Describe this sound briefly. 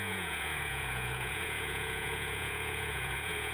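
Yamaha YFZ 450R SE sport quad's single-cylinder four-stroke engine heard up close while riding.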